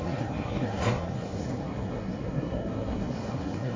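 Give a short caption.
Inside a JR E231 series 800 commuter train as it pulls away from a station and runs on, with a steady rumble from the wheels and running gear.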